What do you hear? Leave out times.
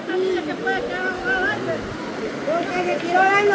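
Several people's voices chattering over one another.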